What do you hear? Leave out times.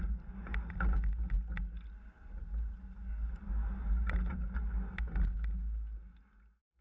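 Rowing shell moving through the water under a double scull: water rushing along the hull, heavy wind buffeting on the microphone, and sharp knocks that come again and again with the strokes.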